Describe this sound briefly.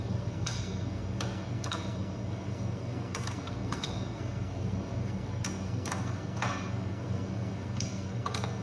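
Irregular sharp metal clicks and ticks of a wrench being worked on the rear axle nut of an electric scooter's hub motor, over a steady low hum.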